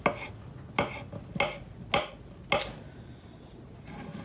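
Kitchen knife slicing white button mushrooms on a wooden cutting board: five sharp knocks of the blade on the board, a little over half a second apart, then a soft rustle near the end.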